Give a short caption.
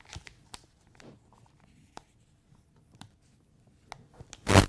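Handling noise from a handheld microphone as it changes hands and is worked against its stand: scattered clicks and rubbing.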